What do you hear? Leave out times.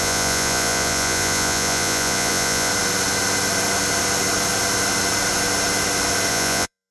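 Steady machine drone with a hiss and a constant hum: the CNC router's vacuum hold-down pump running.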